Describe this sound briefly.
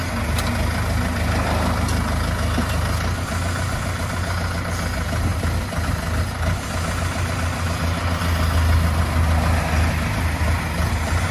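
Compact tractor engine running steadily, driving a side-mounted flail slope mower.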